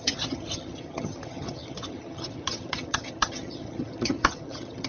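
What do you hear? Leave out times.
A metal spoon stirring flour and water into a slurry in a glass bowl, with many quick clinks and scrapes against the glass, over a steady low hum.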